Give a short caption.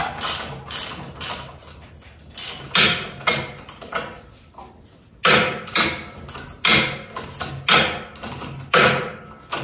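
Socket ratchet wrench clicking in repeated strokes as a threaded bolt is backed out of the tractor's front frame.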